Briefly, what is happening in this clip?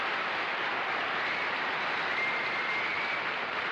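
Studio audience applauding steadily in a long, even ovation.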